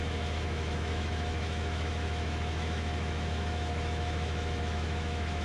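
Brassus H14 feed mixer wagon running while it unloads feed through its side discharge conveyor belt: a steady low machine drone with a constant whine above it.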